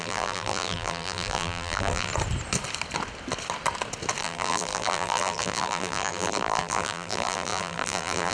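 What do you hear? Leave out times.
A horse walking on gravel.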